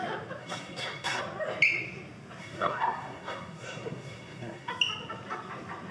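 Audience chuckling and laughing in scattered, uneven bits, with one sharper, louder laugh about one and a half seconds in.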